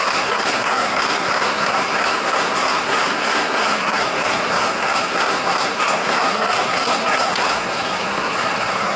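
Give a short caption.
Tractor running while working the hydraulics of a folding disc cultivator.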